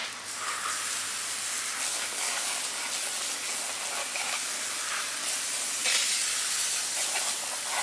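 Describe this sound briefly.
Garden-hose spray nozzle spraying water onto a car wheel rim to rinse off the cleaning mix, a steady hiss of spray.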